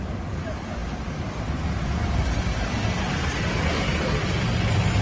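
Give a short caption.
Road traffic passing close by.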